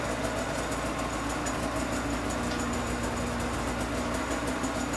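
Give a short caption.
Polaris Pro RMK snowmobile's two-stroke engine running steadily at idle.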